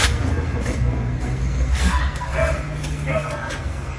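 Short, indistinct voice sounds about two seconds in and again about a second later, over a steady low rumble.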